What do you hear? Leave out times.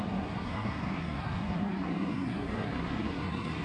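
Go-kart engine heard from the driver's seat, revving up along the straights and easing off into corners, its pitch rising and falling over and over.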